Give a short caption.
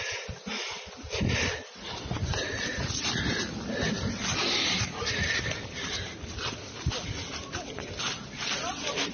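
Running footsteps crunching and rustling through dry fallen leaves on a steep forest trail, an irregular stream of short crunches, together with a runner's hard breathing.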